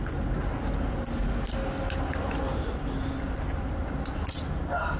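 Brittle old paper insulation being peeled and unwound from an electric bell's electromagnet coil: scattered crackles and small sharp clicks, with a brief louder rustle near the end.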